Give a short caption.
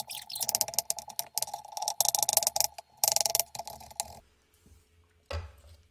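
Chef's knife rapidly chopping cucumber into small dice on a wooden cutting board.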